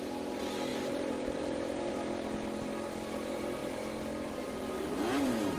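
KTM RC16 MotoGP bike's V4 engine running at a steady idle, then blipped on the throttle a couple of times near the end, the pitch rising and falling quickly.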